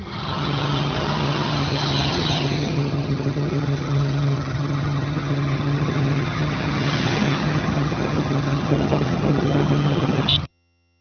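Motorcycle engine running on the road with wind rush, a steady low drone under a noisy hiss. It cuts off abruptly to silence about a second before the end.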